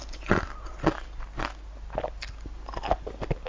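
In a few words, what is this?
ice chewing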